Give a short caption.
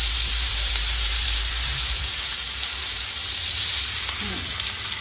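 Meat sizzling steadily on a barbecue grill over hot embers.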